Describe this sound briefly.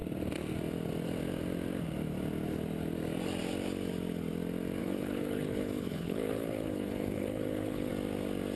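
Dirt bike engine close to the microphone, its pitch rising and falling with the throttle, with a few sharp revs.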